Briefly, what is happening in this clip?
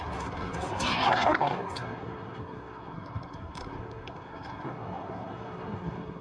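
Riding noise from a bicycle.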